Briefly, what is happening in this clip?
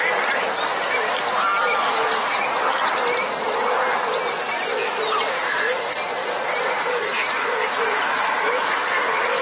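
A flock of Canada and greylag geese honking and calling over and across each other on the water.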